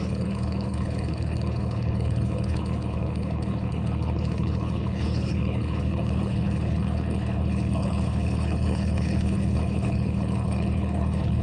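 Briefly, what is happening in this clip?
An engine running steadily with a low, even hum, slowly growing louder.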